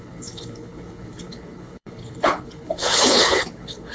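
Close-miked mouth sounds of someone eating mansaf (lamb and rice in jameed sauce) by hand: a short wet mouth noise about two and a half seconds in, then a louder noisy one lasting under a second.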